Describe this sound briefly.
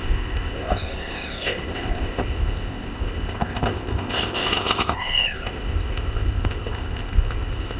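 Newborn kittens mewing while nursing.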